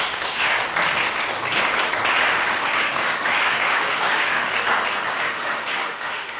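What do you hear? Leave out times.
Audience applauding.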